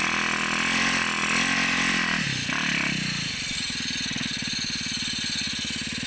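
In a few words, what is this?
dirt bike engine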